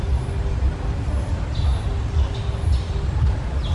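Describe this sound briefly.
Steady low rumbling outdoor background noise.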